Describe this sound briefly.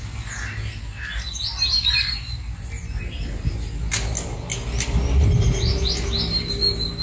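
Small birds chirping and twittering in short high calls.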